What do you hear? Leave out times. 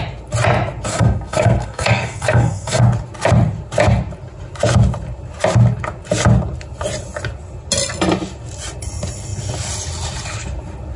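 Chef's knife chopping a zucchini on a wooden cutting board.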